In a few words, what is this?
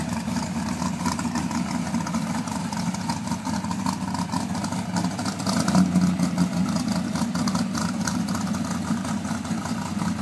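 car engine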